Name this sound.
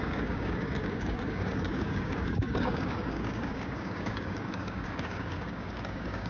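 model train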